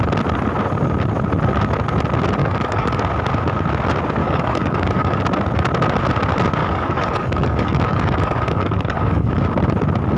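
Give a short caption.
Wind rushing over the microphone of a moving motorcycle, with its engine running steadily underneath and a faint steady whine.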